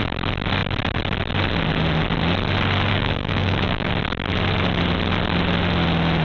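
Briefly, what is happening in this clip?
Off-road bike engine running under load while riding over sand dunes, revving up and easing off several times.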